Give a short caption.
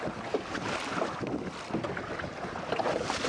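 Wind buffeting the microphone over water slapping and splashing against a small boat's hull.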